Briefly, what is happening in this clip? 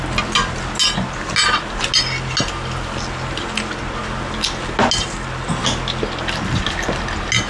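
Cutlery clinking and scraping on plates as people eat, in irregular small taps and clicks over a low steady hum.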